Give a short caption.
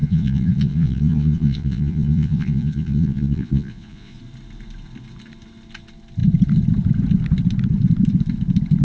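Underwater recording of a scuba diver's regulator exhaust bubbles.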